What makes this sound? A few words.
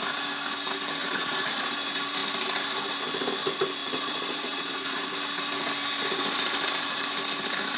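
hand mixer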